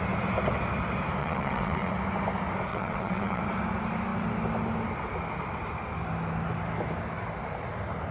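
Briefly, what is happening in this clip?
Steady rumble of road traffic on the highway bridge.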